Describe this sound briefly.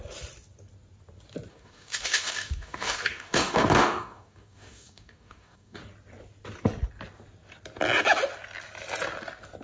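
Hands handling small plastic cases and containers and working over a glass dish of glitter: irregular clicks, scrapes and rustles.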